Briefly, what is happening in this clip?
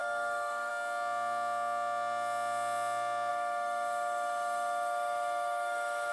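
Federal Signal 2T22 dual-tone civil defense siren sounding a steady alert, its 10- and 12-port rotors holding a constant two-note chord at full speed.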